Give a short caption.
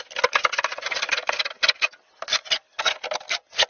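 Rapid, irregular clattering and scraping as a chest freezer's cabinet is pulled apart, its foam insulation and sheet-metal shell torn from the inner liner. The sound is thin, with almost no low end, and opens with a single thump.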